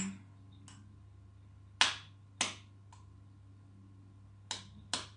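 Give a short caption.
Metal fork tapping the shell of a raw egg to crack it, six sharp clicks spaced loosely in pairs.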